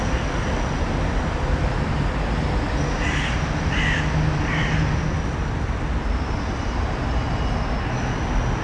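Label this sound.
bird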